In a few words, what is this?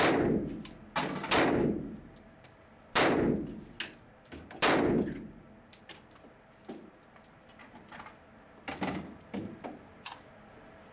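gun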